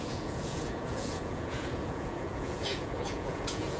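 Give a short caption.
Steady rumble of an electric commuter train running along the Moscow Central Circle, heard from inside the carriage.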